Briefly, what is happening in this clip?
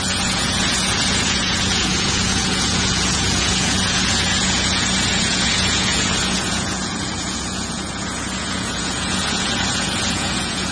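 A 5TGS-60-2C multi-crop thresher running steadily with a constant hum.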